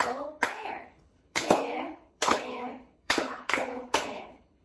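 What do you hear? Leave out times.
Hand claps in short groups, one clap on each chanted word: a woman calls out a fruit-name pattern like "pear, pear, apple, pear" and children echo it back.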